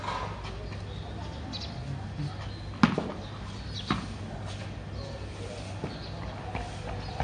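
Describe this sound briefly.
Several sharp knocks of a cricket ball and bat on a hard tiled floor.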